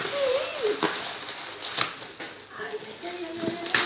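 Gift-wrapping paper rustling and crinkling as it is torn open by hand, with a few sharp rips. Short high-pitched voice sounds come in briefly twice.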